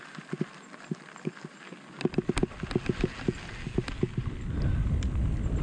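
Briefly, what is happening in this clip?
Mountain bike rolling down a dirt singletrack, its frame and parts rattling with irregular clicks over the bumps.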